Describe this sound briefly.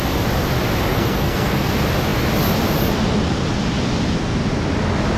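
Wind rushing over the microphone of a camera carried in wingsuit flight: a loud, steady, deep rush of airflow buffeting at flight speed.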